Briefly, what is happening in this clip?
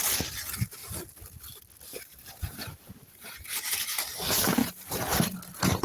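Close rustling and crinkling of white woven plastic sacking and a dark fabric bag being handled and pushed aside, in irregular bursts with small crackles.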